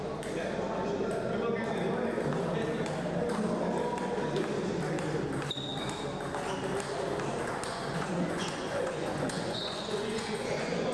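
Table tennis ball clicking off bats and table in repeated rallies, with indistinct voices in the background.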